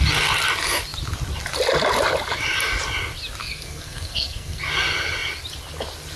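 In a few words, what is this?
water splashing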